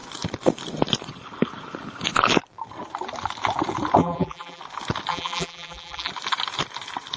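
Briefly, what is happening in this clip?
Sea water and bubbling heard through an underwater camera, with a dense crackle of small clicks and a few louder pops.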